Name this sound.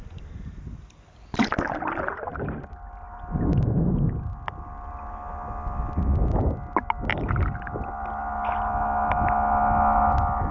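underwater water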